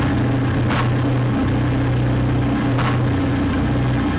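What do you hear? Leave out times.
Engine-like idle hum from the soundtrack of a concept-car dashboard demo, played through the hall's speakers: a steady low drone.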